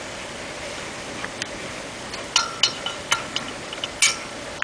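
Several sharp clicks from the side knob switch and metal fittings of an electrified hurricane oil lamp as a hand turns and handles it, starting about halfway through, the loudest one near the end, some with a brief ring.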